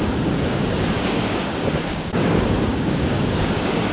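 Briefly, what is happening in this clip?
Small surf washing up on a sandy beach, with wind buffeting the microphone as a heavy low rumble.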